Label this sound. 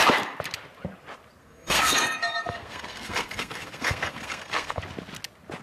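revolver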